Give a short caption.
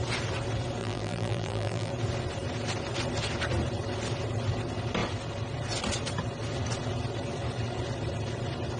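A cooking utensil clinking and scraping against a stone-coated wok pan as stir-fried noodles are tossed and dished out.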